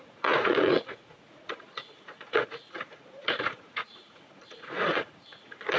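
Irregular small clicks and rustles of a Sentro 48-needle plastic circular knitting machine being worked by hand: plastic needle hooks are lifted and yarn is wrapped around them one by one. The loudest is a longer rustle about half a second in.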